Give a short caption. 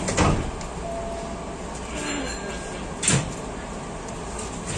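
Hankyu train car's sliding passenger doors working.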